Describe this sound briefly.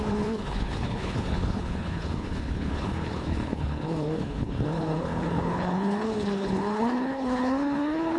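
Suzuki 600 cc inline-four motorcycle engine powering an off-road buggy under way, its pitch rising and falling again and again as the throttle is opened and closed, with sudden drops in revs.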